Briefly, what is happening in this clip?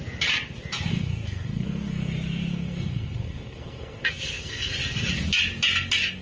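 Char koay teow being stir-fried in a wok: a metal spatula scrapes and clanks against the wok over and over, over the sizzle of the noodles. The sizzle flares up loudly several times.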